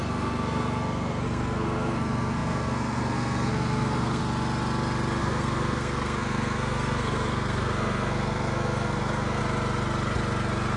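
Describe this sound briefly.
Husqvarna riding lawn tractor's engine idling steadily, with an even, unchanging pitch.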